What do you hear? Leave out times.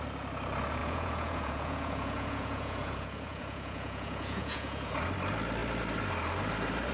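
A 1983 Mercedes Unimog U1700L truck's six-cylinder diesel engine pulling steadily as the truck drives through a shallow creek, with water hissing and splashing around its tyres.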